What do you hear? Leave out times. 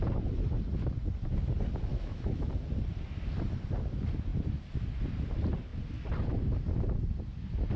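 Strong gusting wind buffeting the microphone over storm surf breaking on a rocky shore.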